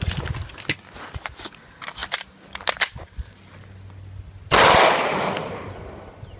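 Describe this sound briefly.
Glock 18 9 mm machine pistol fired on full auto in short bursts.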